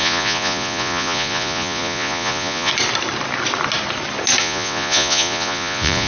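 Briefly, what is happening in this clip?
Metal ladle clinking and scraping against a stainless steel cooking pot of sinigang while it is stirred and ladled: several sharp clinks.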